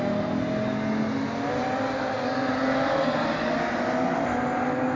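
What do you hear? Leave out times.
Several racing cars' engines running at speed on the track, overlapping, their pitch climbing slowly as they accelerate.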